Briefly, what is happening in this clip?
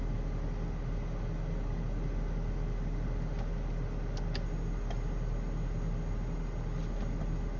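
Four-wheel drive's engine running steadily, a low even rumble heard from inside the cabin, with a couple of faint clicks.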